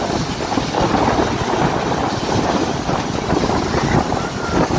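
Waves breaking and washing up onto the shore, with wind buffeting the microphone.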